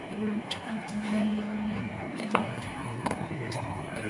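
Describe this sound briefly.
Close-up eating by hand: fingers squishing through curd-soaked water rice and fried vegetables, with chewing and crunching as irregular small clicks and crackles. A faint steady low hum runs underneath.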